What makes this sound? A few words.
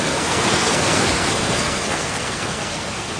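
rain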